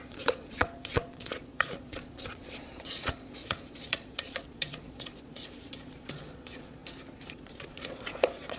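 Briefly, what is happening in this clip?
Spatula scraping and knocking against the inside of a stainless steel mixing bowl as thick cake batter is scraped out, making a run of irregular clicks and scrapes.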